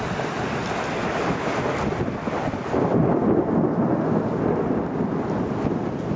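Heavy thunderstorm rain and gusting wind, with a low roll of thunder swelling about two and a half seconds in and slowly fading.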